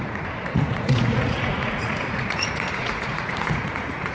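A table tennis ball knocking sharply a couple of times about a second in, then light scattered applause from a small crowd.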